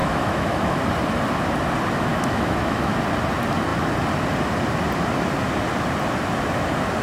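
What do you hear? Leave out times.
Steady wash of surf breaking on the offshore reef.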